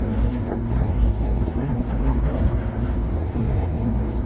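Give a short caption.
Forest insects, such as crickets, keeping up a steady high-pitched trill, over a low, even rumble of background noise.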